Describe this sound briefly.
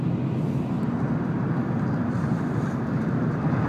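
Steady running noise of an N700-series Shinkansen at speed, heard from inside the passenger car.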